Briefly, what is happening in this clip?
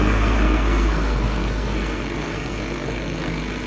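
Hot-air rework station blowing steadily on a phone board's power IC to reflow its solder, a steady whir with a low hum.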